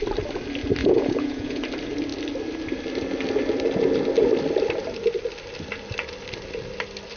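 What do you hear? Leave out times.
Underwater sound as picked up by a submerged camera: a constant crackling of fine clicks over a faint steady hum.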